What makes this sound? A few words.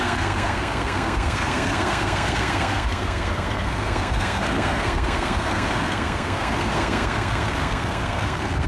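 ocean waves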